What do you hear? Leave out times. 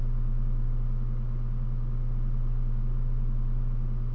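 A steady low hum that does not change, with no speech or other events over it.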